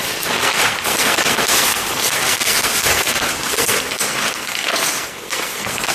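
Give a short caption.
A large sheet of paper rustling and crinkling as it is unfolded and handled.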